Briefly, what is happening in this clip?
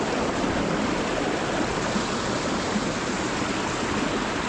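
Mountain stream cascading over rocks and a waterfall: a steady, loud rush of water.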